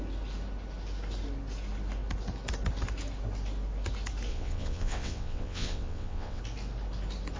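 Typing on a computer keyboard: irregular keystrokes over a steady low hum.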